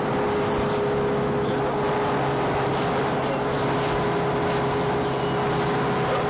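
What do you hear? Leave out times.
MAN articulated trolleybus heard from on board while it runs: a steady electric whine over road and cabin noise.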